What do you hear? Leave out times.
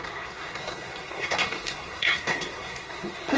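A steel pot of vegetables cooking on a gas burner with a steady low hiss, liquid poured from a plastic bottle over a wooden spoon into the pot, and a handful of sharp knocks of the wooden spoon against the pot.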